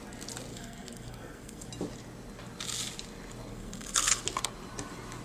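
Crispy toasted French bread being broken apart and bitten into: a few short crunches, the loudest about three and a half seconds in, over a low steady hum.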